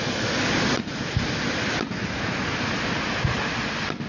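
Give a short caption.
Aerial firework shells bursting: about a dozen sharp booms at irregular intervals, some in quick pairs, over a steady rush of waves on the shore.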